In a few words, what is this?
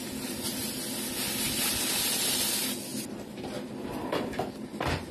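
clothing rustle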